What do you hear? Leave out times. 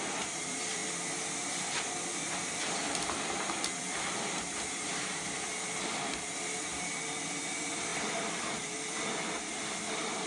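Vacuum cleaner running steadily with its hose brush nozzle drawn along a dog's coat. It is a steady rushing noise with a hum whose pitch shifts slightly now and then.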